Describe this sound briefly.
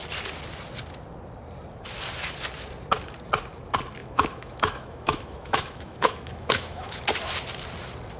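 A heavy TOPS Fieldcraft bushcraft knife chopping down into a dry, dead stick to split it.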